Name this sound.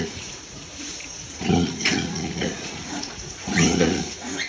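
pig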